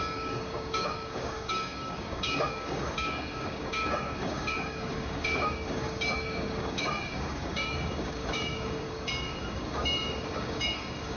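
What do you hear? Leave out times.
2-8-0 Consolidation steam locomotive working a train.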